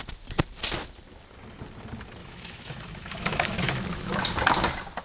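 Mountain bike riding over a wooden plank boardwalk and teeter-totter: a run of knocks and clatters from the tyres on the planks, rustling in dry leaves in the middle, and a loud sharp knock near the end as the teeter board tips and drops.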